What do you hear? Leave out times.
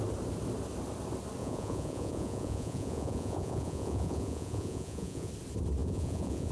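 Thunder during a summer thunderstorm with rain falling.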